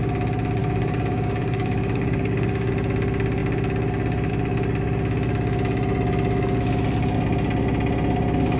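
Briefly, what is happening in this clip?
Sailing yacht's auxiliary engine running steadily at a constant speed, motoring with the sails furled in a calm; a steady drone that holds the same pitch throughout.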